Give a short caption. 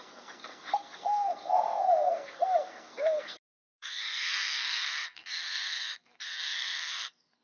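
A dove cooing in repeated short phrases of several soft notes, over faint outdoor ambience.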